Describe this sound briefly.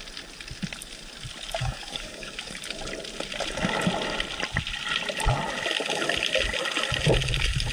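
Water sloshing and gurgling around a snorkeller, with irregular low knocks and thumps.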